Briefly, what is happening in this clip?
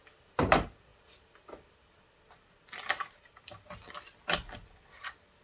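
Packaging being handled as a model locomotive comes out of its box: scattered clicks and knocks.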